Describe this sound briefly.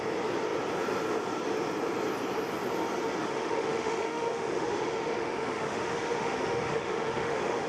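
Container wagons of a long freight train rolling past close by: a steady, loud rumble of steel wheels on the rails with a continuous hum, unchanging as wagon after wagon goes by.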